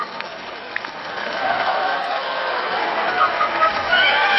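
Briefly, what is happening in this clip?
Studio audience applauding, with a few long held shouts over the clapping.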